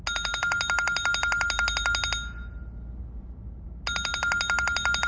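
Telephone ringing twice, each ring a rapid pulsing trill about two seconds long with a short pause between, followed near the end by a brief lower tone.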